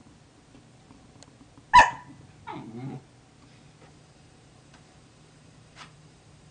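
A dog barks once, sharp and loud, about two seconds in. Just under a second later comes a short vocalization that falls in pitch.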